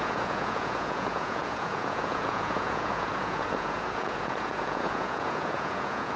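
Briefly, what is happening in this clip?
Heavy rain falling steadily on a military poncho strung as a tarp overhead and on the woods around it, an even, unbroken downpour.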